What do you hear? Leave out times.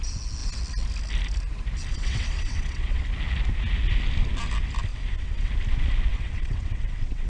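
Water rushing and splashing along a plastic fishing kayak's hull as a hooked stingray tows it, over a steady low rumble of wind buffeting the action camera's microphone.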